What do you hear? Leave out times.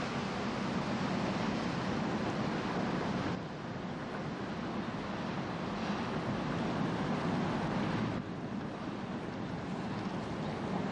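Loud, steady rushing of wind on the microphone and moving river water, with a low hum underneath. The level drops and returns a few times.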